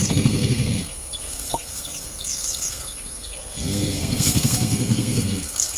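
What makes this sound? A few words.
elephant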